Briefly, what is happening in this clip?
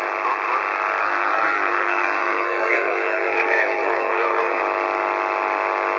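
Shortwave radio reception on a Russian military frequency: steady static under a row of constant tones, with a few brief faint chirps, all with the thin, tinny sound of a radio receiver.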